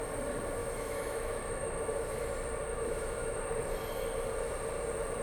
Crossing the line noise sound great, from Zhongxiao Xinsheng Station to Guting Station, Sony PCM D50 + Soundman OKM II